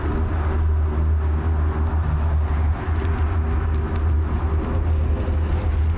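Steady traffic noise from the multi-lane highway beside the bike path, under a heavy, fluctuating low rumble of wind buffeting the action camera's microphone as the bike rides along.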